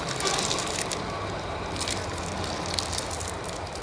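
Irregular crackling and clicking over a steady hiss and low mains-like hum, the surface noise of an old film soundtrack.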